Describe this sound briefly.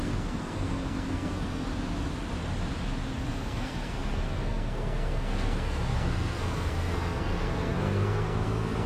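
Road traffic of double-decker buses and cars on a wet road: steady low engine running with tyre hiss.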